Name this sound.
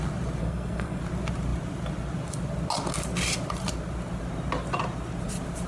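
spoon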